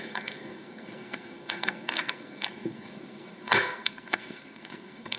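Plastic clicks of a URC MX900 remote's snap-fit housing being pried apart by hand: scattered light clicks, with one louder snap about three and a half seconds in.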